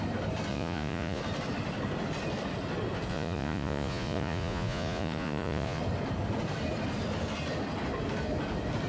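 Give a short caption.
Double-stack intermodal container train's well cars rolling steadily past, wheels clacking over the rail joints, with a thin, wavering high squeal from the wheels on the rails.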